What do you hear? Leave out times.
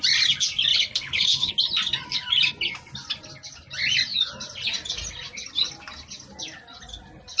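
Caged pet birds chirping and tweeting: many short high calls overlapping.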